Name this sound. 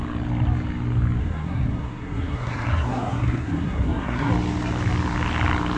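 airplane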